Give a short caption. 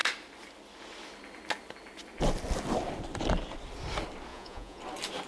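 A few sharp clicks and knocks.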